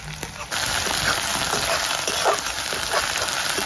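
Chopped onions, cumin, ginger and green chillies sizzling in hot oil in an aluminium kadai, the sizzle rising sharply about a second in, with short scrapes of a metal spatula stirring them against the pan.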